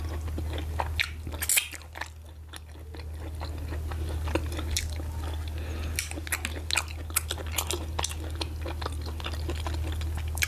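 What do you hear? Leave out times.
Close-miked wet chewing, biting and lip-smacking of a person eating slimy ogbono soup with garri fufu and meat by hand, with many quick mouth clicks. A steady low hum runs underneath.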